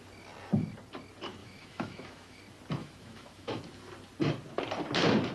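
Footsteps and knocks on wooden boards, irregular, about one a second, ending in a louder scraping rustle near the end.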